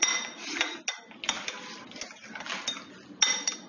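A spoon stirring thick yogurt in a glass bowl, clinking against the glass over and over in an irregular rhythm with short ringing tones. The loudest clink comes about three and a half seconds in.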